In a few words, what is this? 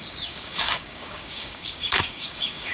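hoe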